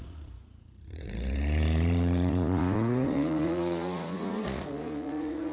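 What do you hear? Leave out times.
Audi TT Mk3 turbocharged four-cylinder engine revving through a Fi Exhaust valved catback with the valve open and a catless downpipe.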